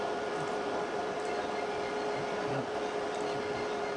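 Steady whirring hum of running fans, with two steady tones in it and no change in level.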